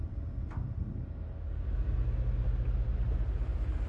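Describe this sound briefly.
Wind buffeting the microphone on the open deck of an Independence-class littoral combat ship under way at sea.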